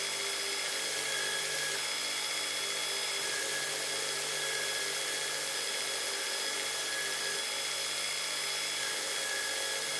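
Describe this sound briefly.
Belt grinder running steadily as a sword blade is ground on its abrasive belt.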